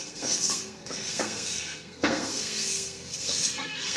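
A spatula scraping and stirring crumbly ground moong dal around a nonstick wok in quick repeated strokes, with one louder stroke about halfway through, as the dal is roasted in ghee.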